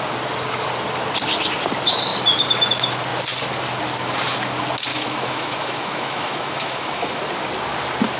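Insects calling steadily with high, even tones, and a short bird call about two seconds in. A few sharp clicks cut through, the loudest about five seconds in.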